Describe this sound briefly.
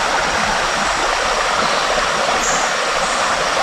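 Steady rush of a flowing stream.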